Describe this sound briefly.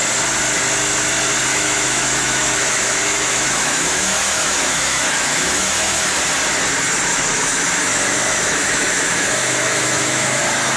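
A 5¾ hp Briggs & Stratton four-stroke lawnmower engine, converted into a homemade outboard motor, running steadily and loudly close up. Its pitch shifts slightly a couple of times.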